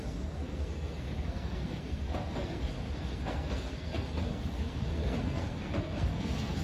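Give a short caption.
London Underground S Stock train running past with a steady low rumble.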